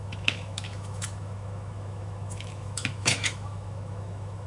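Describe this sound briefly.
Light clicks and taps of small metal craft items, a split ring and a needle, being handled on a tabletop.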